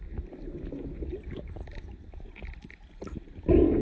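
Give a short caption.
Muffled underwater sound on a diver's camera, gurgling water with scattered clicks.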